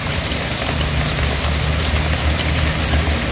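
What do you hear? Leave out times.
Steady rain falling: an even hiss with scattered sharp drip ticks.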